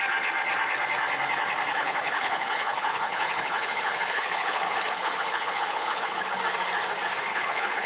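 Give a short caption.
MTH Rail King Pennsylvania Railroad B-6 0-6-0 switcher running on an O-gauge loop: its Proto-Sound 2.0 speaker plays rapid, even steam chuffing over the whir of the motor and wheels.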